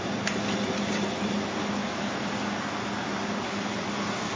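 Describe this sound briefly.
Steady mechanical drone of commercial kitchen machinery, with a few scattered clicks and clinks of utensils on the counter.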